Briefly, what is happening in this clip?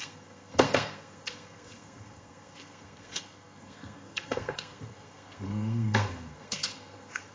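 A metal fork clinking and scraping against a metal plate while eating noodles.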